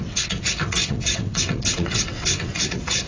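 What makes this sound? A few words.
ratcheting wrench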